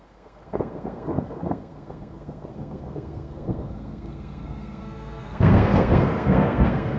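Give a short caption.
Thunderstorm with rain.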